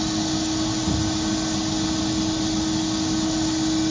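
Glass-bead blasting cabinet: the air-driven blast gun hisses steadily as it strips paint and rust off a steel speaker box, with a steady hum underneath.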